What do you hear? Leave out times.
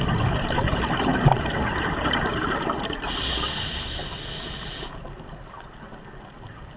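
Scuba diver breathing through a regulator underwater: three long bubbling exhalations.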